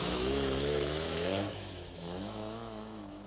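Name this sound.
car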